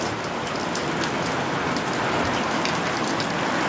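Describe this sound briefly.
Heavy rain falling steadily on a garden, with runoff pouring off a roof edge and splashing onto the ground.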